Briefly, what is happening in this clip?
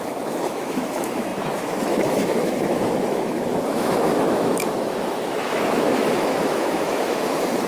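Sea waves washing in.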